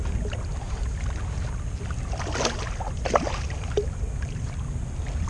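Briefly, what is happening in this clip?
Steady low wind rumble on the microphone, broken by irregular splashes and knocks as a hooked red drum is fought beside a kayak and scooped into a landing net.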